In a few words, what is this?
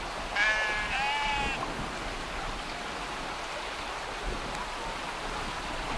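sheep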